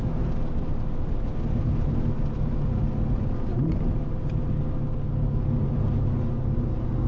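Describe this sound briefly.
Track car's engine running at moderate, gently shifting revs with steady road noise, without hard revving or sharp acceleration.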